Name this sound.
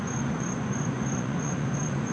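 insects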